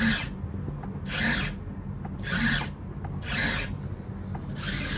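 Nybble robot cat's servo-driven legs working through repeated push-ups: five short rasping, scraping bursts about a second apart as the legs move and a foot scratches on the ground.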